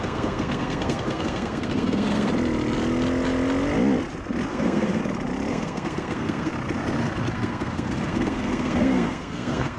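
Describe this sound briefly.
Dirt bike engine revving up and down again and again as it is ridden, the pitch rising and falling with the throttle.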